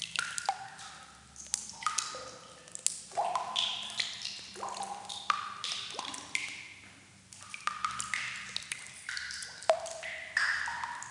Soundscapes > Indoors
This is a recording of dripping into a munitions store in the abandoned WWII Italian military installation on Mont Chaberton in the French Alps (the border moved after the war). The location is on the summit at 3,131 m and there is still snow and ice in the interiors, even in July when this was recorded. The combination of snow, ice, flooded interiors and simply getting to the location made this a difficult recording. Recording was made with a pair of Primo EM272s into a Zoom F3.